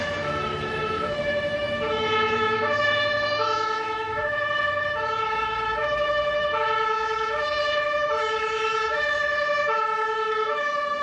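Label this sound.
siren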